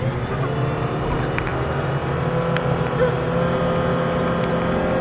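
Car engine and tyre noise heard from inside the cabin while driving slowly: a steady low rumble with an even drone and a few faint clicks.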